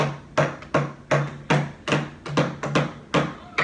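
A hammer knocking pieces of a children's build-and-play kit together, steady blows about three a second, each with a short low ring.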